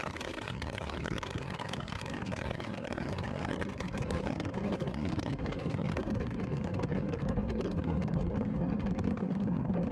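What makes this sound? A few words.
rocket engine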